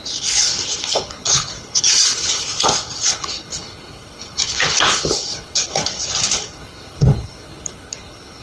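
Paper pages of a hardcover book rustling as they are turned quickly, then a single dull thump about six and a half seconds in as the book is shut.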